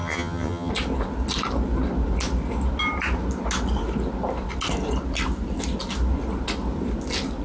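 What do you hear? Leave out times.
A man chewing food close to the microphone.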